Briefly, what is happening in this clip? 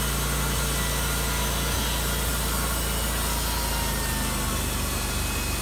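Timberking 1220 band sawmill's gasoline engine running steadily while the band blade cuts thin siding boards from a southern yellow pine cant.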